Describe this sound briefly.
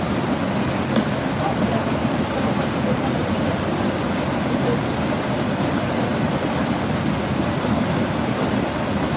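Water pouring over a concrete dam spillway and churning in the pool below: a steady rush.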